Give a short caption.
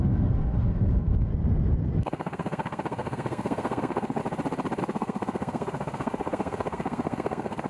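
Ka-52 attack helicopter in flight, a steady rotor and engine drone with wind on the microphone.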